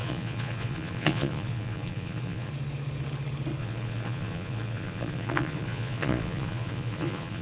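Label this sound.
frying pan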